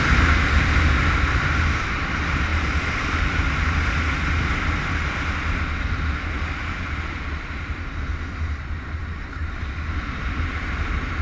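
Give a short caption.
Honda CBR919RR inline-four engine running under wind buffeting on the onboard microphone as the bike rides the circuit, growing gradually quieter as it slows.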